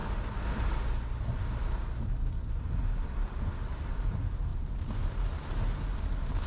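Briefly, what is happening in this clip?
Heavy rain pelting a car's windshield and roof, heard from inside the cabin over the steady rumble of the car and its tyres on the wet road.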